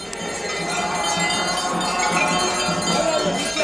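Many temple bells ringing continuously together during the Ganga aarti, a dense clanging wash, with crowd voices faintly underneath.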